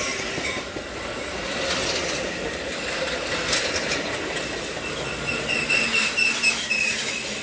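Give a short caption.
Metra bilevel commuter train approaching and rolling along the platform as it pulls into the station, cab car leading and an F40PH-3 diesel locomotive pushing at the rear.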